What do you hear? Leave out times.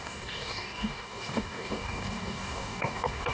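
A hand chisel scraping faintly as it pares out the bowl of a wooden spoon blank, with a few light clicks of wood and steel.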